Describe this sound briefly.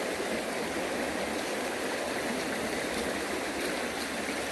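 Steady rush of flowing water, like a stream or running channel.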